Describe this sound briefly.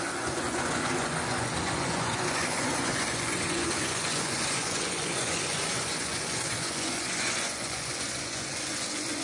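Märklin H0 model V 200 diesel locomotive running on the layout with its express coaches.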